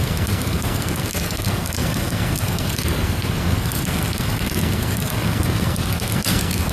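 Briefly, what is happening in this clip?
Wood fire burning in an open fireplace, split logs crackling steadily with many small ticks and a few louder pops.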